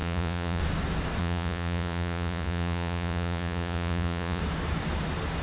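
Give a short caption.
Steady low hum of a jetliner cabin in cruise flight: an even, unbroken rushing drone, with a faint thin high tone held steady above it.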